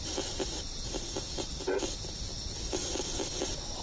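Spirit box radio sweep: choppy static pulses about five a second over a steady hiss as the device scans through stations, with a brief voice-like fragment about two seconds in.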